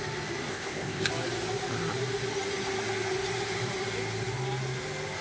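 Electric go-karts running laps around an indoor track: a steady motor whir with a held whine, rising and falling a little as the karts pass.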